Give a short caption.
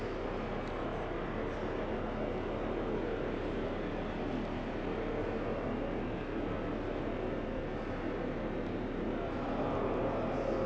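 Steady background rumble with hiss, even and unchanging throughout.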